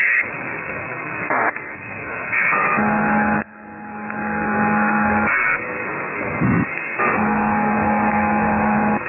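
Shortwave receiver in upper-sideband mode being tuned across the 8 MHz maritime band. Static hiss with a narrow, muffled sound is broken by several short, loud tone bursts and, twice, a steady pair of tones held about two seconds each, as the tuning passes over signals.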